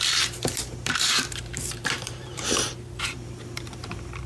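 Paper and cardstock rustling and scraping in about five short bursts as a designer-paper square is positioned and smoothed onto a cardstock box by hand. The handling stops about three seconds in.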